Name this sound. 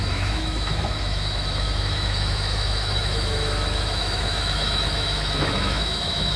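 bulldozer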